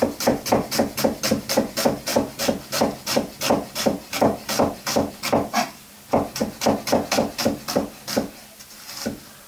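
Chef's knife slicing an onion finely on a wooden chopping board: each cut ends in a knock of the blade on the board, in an even run of about five a second. The run breaks off about six seconds in, starts again, and slows to a few last cuts near the end.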